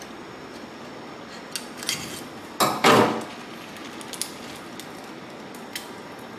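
Hard knocks and scrapes of a large rock oyster's shell and a knife against the stainless steel sink while the shell is pried open, with one louder crunching scrape about two and a half seconds in and a few sharp clicks, over a steady background hiss.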